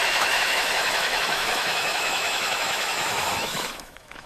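A handheld power drill turning an ice auger, boring a hole through lake ice: a steady motor whine over rough grinding. The drill stops about four seconds in.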